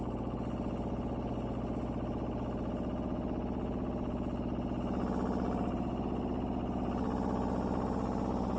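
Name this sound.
tractor engine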